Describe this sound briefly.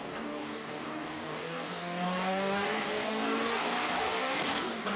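Racing car's engine heard from inside its stripped cockpit at full race pace, the revs climbing through the gears and dropping sharply at each shift and lift for the corners. Road and wind noise run underneath.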